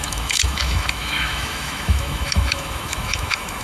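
Key turning back and forth in a VW T4 door-handle lock barrel: a string of irregular light clicks from the cylinder and its latch lever, denser in the second half. The barrel, re-matched to the key and just lubricated, spins freely.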